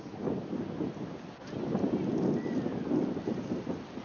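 Wind buffeting an outdoor microphone: a steady rushing noise that swells about one and a half seconds in.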